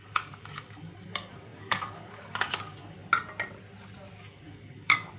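A run of sharp clinks and knocks, several in a row with the loudest near the middle and about two-thirds through: a steel ladle against a steel tea pan, and ceramic lids and cups set down on glass saucers.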